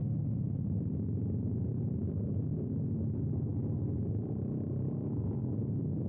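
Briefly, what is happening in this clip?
Bored-up Honda Vario 125 automatic scooter's single-cylinder engine running steadily through an aftermarket exhaust while riding, a loud, even drone.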